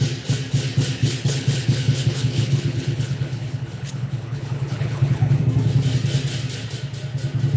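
Lion dance percussion: a big Chinese drum beaten in a rapid, steady beat with cymbals clashing on the strokes.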